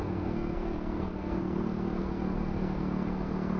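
Yamaha motor scooter's engine running at a steady cruise of about 44 km/h, heard from the rider's seat as an even hum with road and wind rumble under it.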